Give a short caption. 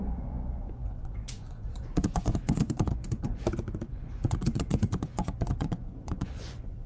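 Typing on a computer keyboard: several bursts of rapid keystrokes, with single clicks in between.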